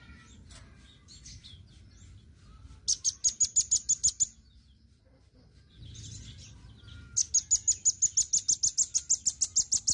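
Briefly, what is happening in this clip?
Caged velvet-fronted nuthatch singing.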